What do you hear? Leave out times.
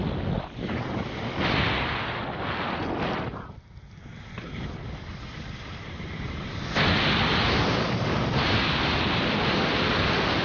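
Wind rushing over the camera microphone of a paraglider in flight, gusting up and down.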